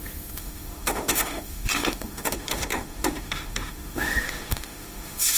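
A run of light plastic clicks and knocks over about two seconds, the loudest about two seconds in, as a mains power cord plug is pushed into a printer's power socket; a short rustle near the end.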